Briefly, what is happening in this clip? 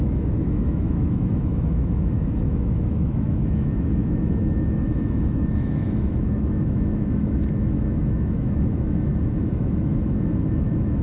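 Airbus A330-300 cabin noise during the climb after takeoff: the wing-mounted turbofan jet engines running at climb power with rushing airflow, a steady low roar with a constant hum through it.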